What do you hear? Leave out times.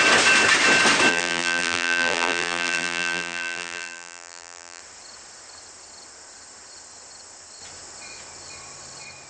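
Loaded coal hopper cars rolling past with a steady clickety-clack of wheels on rail.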